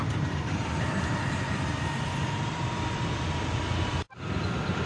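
Engine and road noise of a vacuum truck heard from inside its cab while driving on the highway, a steady drone with a faint whine above it. The sound cuts out for an instant about four seconds in.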